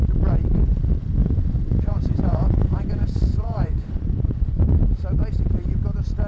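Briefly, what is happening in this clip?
Motorcycle riding along, its engine heard under a heavy, steady rumble of wind noise on the rider's external microphone with the helmet visor open.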